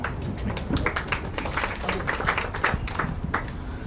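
Scattered hand clapping from a small audience: a string of irregular sharp claps that dies away a little before the end.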